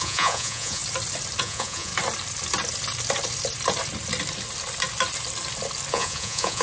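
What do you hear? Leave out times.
Sliced bell peppers and carrots sizzling as they are lightly fried in hot oil in a pot. A steady hiss with a spoon stirring them, scraping and knocking against the pot at irregular moments.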